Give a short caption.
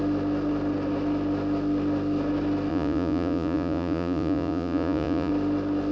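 Processed field recording of a refrigerator's hum: a loud, steady drone with one strong mid-pitched tone and several fainter steady tones above and below it.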